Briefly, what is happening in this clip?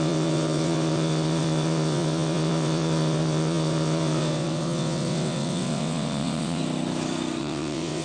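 Commercial lawn mower engine running steadily at speed.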